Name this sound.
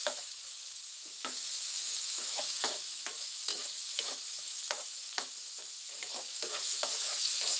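frying pan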